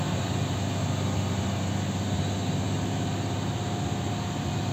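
Heavy truck's diesel engine running steadily under the driver's foot, heard from inside the cab, as the truck fails to get moving on ice.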